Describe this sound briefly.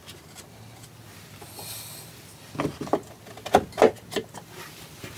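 Cast-iron bench planes being set into a wooden wall rack: faint taps and a brief scrape.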